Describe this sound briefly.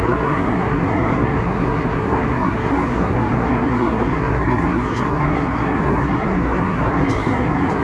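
Steady cabin noise inside an Airbus A321neo: a loud, even rush of engine and airflow noise with a low hum, holding constant with no change in pitch or level.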